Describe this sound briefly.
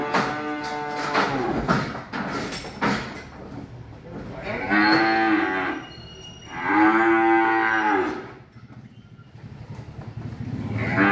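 Cattle mooing again and again, several long bawls one after another with short pauses between, about nine in all.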